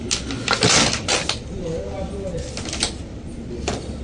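A handful of sharp knocks and clacks, the loudest about a second in and a few lighter ones later, over faint background voices.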